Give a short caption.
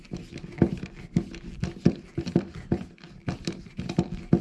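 Hand screwdriver driving a screw through a plastic thermostat wall plate into the wall: a fast, irregular run of short creaks and clicks as the screw is turned.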